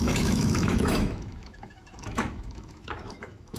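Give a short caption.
Battery-electric ride-on miniature locomotive running on its track: the electric traction motor and chain drive hum over a rumble of wheels on rail, with a few sharp clacks.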